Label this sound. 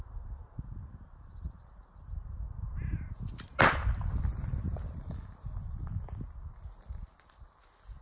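throwing hammer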